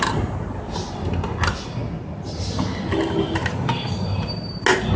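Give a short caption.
Sharp plastic clicks and taps from fingers working the sliding SIM card tray in the back of a Hikvision AX Hub alarm control panel.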